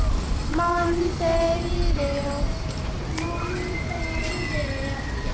after a long day in the amusement park some children and grown-ups walk home singing
Montevideo, Uruguay